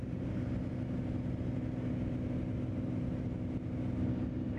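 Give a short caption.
Steady drone of a small plane's engine and propeller heard inside the cockpit, on final approach just before landing.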